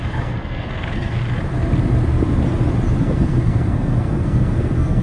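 Wind rushing over the microphone of a camera on a paraglider in flight: a steady low rumble that gets louder about two seconds in.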